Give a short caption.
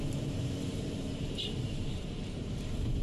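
Hydraulic excavator's diesel engine running steadily under working load as it digs and loads soil, heard from the operator's cab, with a few louder surges in the later part.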